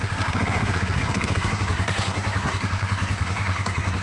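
Four-wheeler (ATV) engine running at a steady idle with a fast, even putter.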